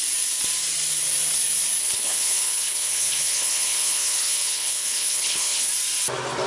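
Handheld angle grinder with a sanding disc running against a steel pipe: a steady high hiss with a thin whine. It starts abruptly just after the beginning and stops abruptly about a second before the end.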